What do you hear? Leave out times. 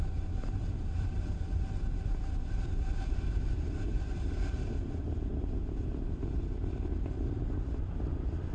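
Falcon 9 first stage's nine Merlin 1D engines burning during ascent: a steady low rumble that holds at an even level throughout.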